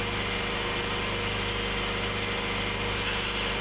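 Steady low mechanical hum at a constant pitch, like a small engine or motor running.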